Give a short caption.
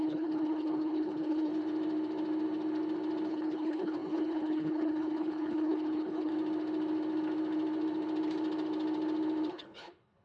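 Vevor MX400 mini lathe running steadily with a whine while turning down a hard steel bar.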